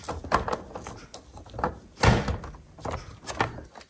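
Plastic clicks and knocks of an AC power cord plug being worked into a projector's power inlet, with one sharp click a little over two seconds in.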